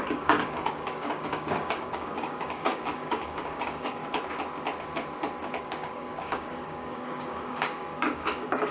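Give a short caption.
Hand screwdriver driving screws into the plastic front cover of an Orpat OCH-1400 convector heater. Irregular clusters of clicks and ticks come from the screws turning in the plastic and the housing being handled, over a steady faint hum.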